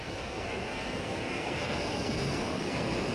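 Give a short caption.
Ocean surf breaking and washing over the beach, a continuous rushing noise that swells and eases as the waves come in.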